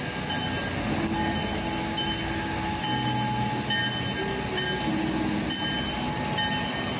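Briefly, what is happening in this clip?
Diesel locomotive arriving slowly, its engine running steadily as it hauls a train of stainless-steel passenger cars past, with the steady rumble of wheels on rails.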